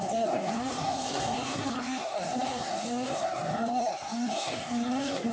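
Drift cars sliding with tyres skidding and squealing. The engine is revved hard over and over, its pitch sweeping up roughly once a second.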